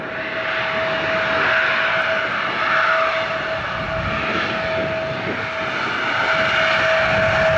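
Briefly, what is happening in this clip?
Embraer 175 jet's twin General Electric CF34 turbofan engines running.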